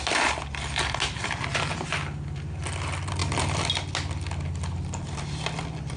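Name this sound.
coffee grinder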